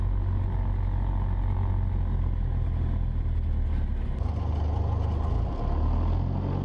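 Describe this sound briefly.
Cessna 172's piston engine and propeller running, heard from inside the cockpit.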